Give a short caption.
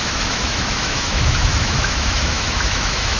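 Steady rain with thunder rumbling low underneath in several swells.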